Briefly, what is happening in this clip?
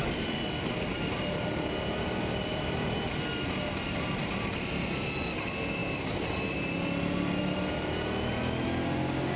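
Lotus Esprit twin-turbo V8 race car engine under racing load, its revs repeatedly climbing, holding and dropping back through gear changes. Heavy wind and road noise runs underneath.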